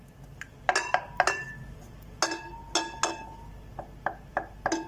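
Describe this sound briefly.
Wooden spatula clicking and knocking against a glass bowl while stirring thick melting dark chocolate, in quick runs of taps with pauses between. In the later part several knocks ring briefly like glass.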